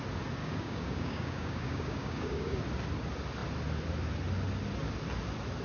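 Steady street traffic noise, with a vehicle engine humming a little louder about four seconds in.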